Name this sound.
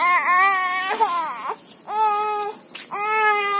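toddler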